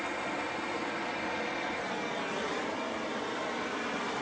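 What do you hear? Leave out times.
Handheld gas torch.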